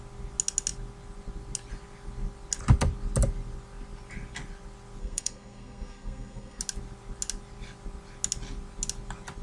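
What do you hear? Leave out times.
Computer keyboard keystrokes and clicks at irregular intervals.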